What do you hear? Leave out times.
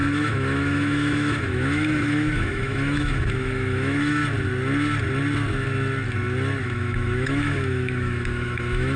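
Arctic Cat snowmobile engine running under throttle, its pitch rising and falling as the rider works the throttle.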